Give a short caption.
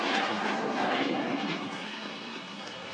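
A-4 Skyhawk jet flying a low, fast pass with its turbojet engine roaring.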